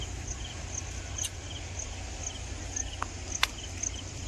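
Insects chirping in a steady rhythm, short high chirps about twice a second, over a low rumble of wind on the microphone. A sharp click about three and a half seconds in.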